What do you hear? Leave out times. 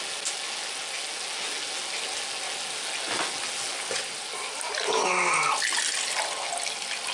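Soak water from a new oak barrel running out of a hose into a plastic bucket, a steady splashing trickle.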